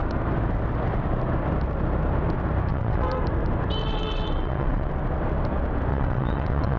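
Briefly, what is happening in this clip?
Motorbike ride through dense scooter and car traffic: a steady, loud rumble of engines and road noise.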